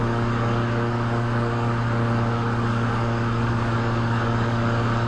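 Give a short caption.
Airboat engine and propeller running at a steady drone while under way across the marsh.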